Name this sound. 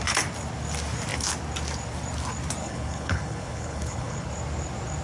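air rifle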